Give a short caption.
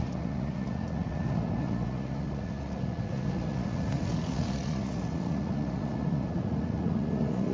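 A vehicle's engine running steadily with road and tyre noise, heard from inside the cabin while driving along a road.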